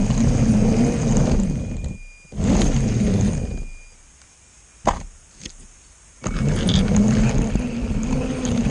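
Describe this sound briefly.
A motorized LEGO train running on plastic track, its motor and wheels making a steady rumble with a wavering whine.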